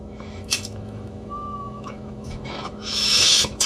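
A person smoking a small hand pipe: a single sharp click about a second in, then a faint breathy hiss that builds and stops shortly before the end, followed by another short click.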